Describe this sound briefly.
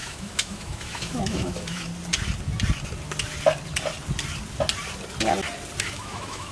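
A carrot being grated by hand on a metal grater.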